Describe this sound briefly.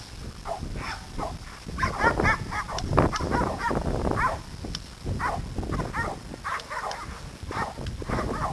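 Several dogs barking over and over.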